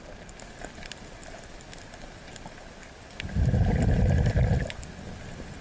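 Underwater ambience picked up through a camera housing: faint scattered crackling clicks, with a muffled low rumble of water movement for about a second and a half in the middle.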